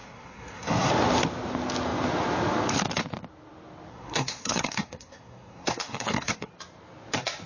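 Airsoft FAMAS rifle firing single shots in a quick timed string, with sharp snaps in small clusters of two or three: the shots and the BBs striking hanging targets. A steady hiss runs under the first few shots.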